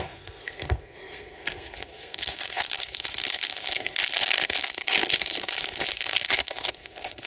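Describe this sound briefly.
A foil trading-card pack wrapper being torn open and crinkled by hand.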